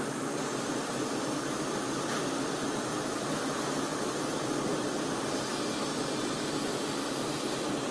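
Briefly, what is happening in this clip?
Industrial machinery running: a steady rushing hum like fans or blowers, with no clicks, strokes or rhythm.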